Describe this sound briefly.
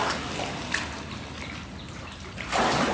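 Water splashing and sloshing as a crowd of crocodiles swim and jostle in a farm pool.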